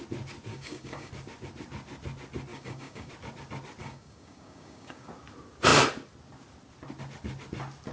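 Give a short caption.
Paintbrush scrubbing back and forth on watercolour paper in quick, even strokes.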